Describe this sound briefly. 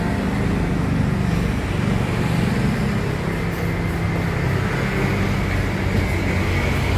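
Road traffic noise: vehicles running past.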